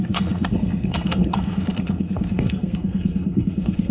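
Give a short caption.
Several puppies suckling at once: a fast, even rhythm of sucking and smacking.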